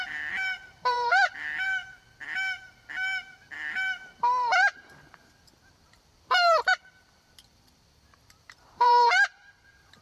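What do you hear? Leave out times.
Short-reed goose call blown in loud, close strings of two-note honks and rapid clucks, in bursts with short breaks, imitating Canada geese to draw in geese flying nearby.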